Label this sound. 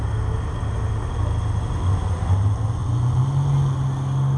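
tractor engine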